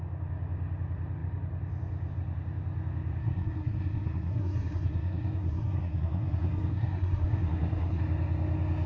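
Passenger train running past along the main line, growing steadily louder over a low, rapidly pulsing rumble, with a steady tone that drops in pitch near the end as it goes by.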